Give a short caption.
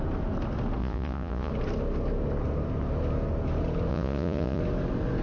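A motor vehicle's engine running steadily while driving on a gravel track, with tyres crunching on the stones.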